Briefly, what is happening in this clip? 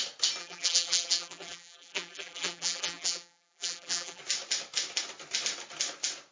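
1963 Adler J3 portable manual typewriter being typed on.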